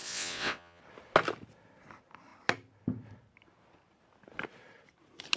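Handling noises from measuring a PTO drive shaft with a tape measure: a short rustling hiss near the start, then scattered clicks and taps, with another brief rustle near the end.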